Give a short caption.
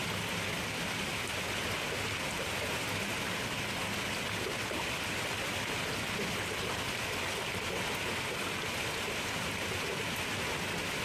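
Steady rain falling on leaves and gravel: a continuous hiss flecked with small drop ticks.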